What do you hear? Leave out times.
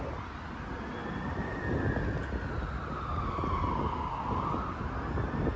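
An emergency vehicle's siren wailing in the distance.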